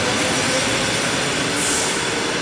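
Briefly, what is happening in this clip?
ED4M electric multiple unit pulling away and accelerating.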